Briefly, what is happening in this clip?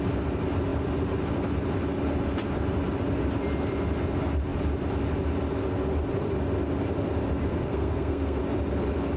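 Cabin drone of a De Havilland Canada Dash 8 Q400's Pratt & Whitney PW150A turboprop engines and propellers at taxi power, steady with a few held tones.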